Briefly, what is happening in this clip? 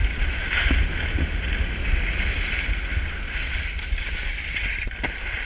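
Skis sliding over packed snow with a steady hiss and a low wind rumble on the microphone, broken by a few sharp clacks of ski impacts.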